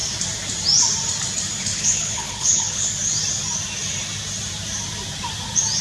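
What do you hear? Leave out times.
Birds calling in the forest.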